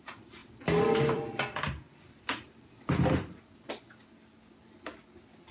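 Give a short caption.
Kitchen work sounds: scattered knocks, clinks and clatter of cookware and utensils being handled.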